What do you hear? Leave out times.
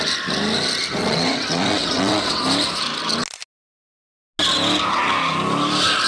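Cammed LS V8 Chevrolet Camaro doing donuts, its engine revving up and down over squealing, skidding rear tyres.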